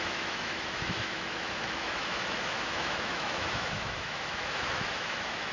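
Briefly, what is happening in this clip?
Heavy rain falling in a steady, dense hiss, with wind gusting and buffeting the microphone now and then.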